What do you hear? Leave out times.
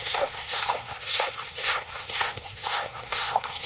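Wet mud and muddy water squelching and splashing as bare hands dig and scoop in a shallow mud pond, a steady run of irregular small wet slaps and crackles.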